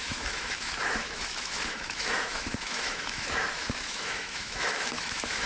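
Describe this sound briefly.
Mountain bike tyres rolling over a trail covered in dry fallen leaves: a steady crackling crunch full of small clicks.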